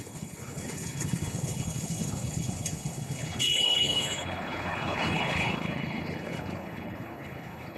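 Road traffic. A small engine runs with a low, rapid pulsing, then a short horn beep sounds about three and a half seconds in, the loudest sound. An auto-rickshaw then passes close by, its sound swelling and fading away.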